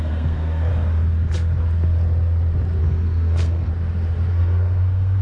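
Outboard motor running steadily under way, pushing a small aluminium boat, a loud low drone that edges up in pitch near the end. Two sharp knocks break through, about one and a half seconds in and again at four.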